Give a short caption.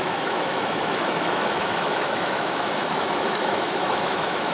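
Steady rushing of a shallow rocky river flowing over small rapids.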